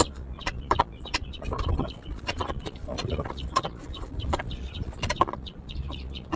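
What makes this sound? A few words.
wrench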